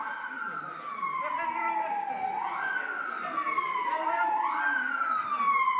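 Vehicle siren sounding a repeating cycle: each cycle jumps up quickly in pitch and then slides slowly down, about every two seconds, three times, growing a little louder near the end.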